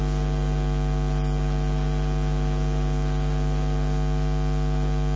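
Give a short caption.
Steady electrical mains hum: a low buzz with a stack of many evenly spaced overtones.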